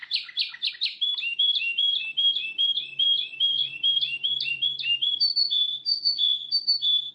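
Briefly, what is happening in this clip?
Kutilang emas (black-crested bulbul) singing.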